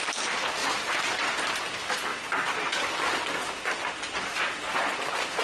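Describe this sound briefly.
Sheets of paper rustling as they are leafed through and shuffled: a run of irregular crackles.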